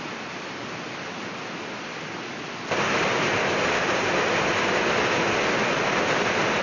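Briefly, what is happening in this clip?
Rocky mountain stream running over small rapids.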